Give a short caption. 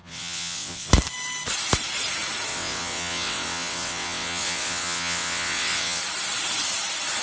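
Fiber laser cutting 10 mm carbon steel with compressed air as the assist gas.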